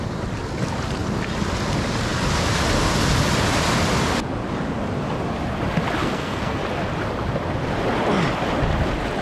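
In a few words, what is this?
ocean surf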